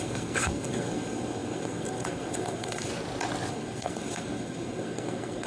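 Glossy foil trading cards being slid one by one through a stack in the hands, giving a handful of faint, irregular clicks and rustles.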